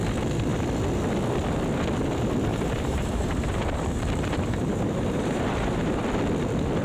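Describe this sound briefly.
Honda Megapro single-cylinder four-stroke engine in a Yamaha Mio scooter running while riding.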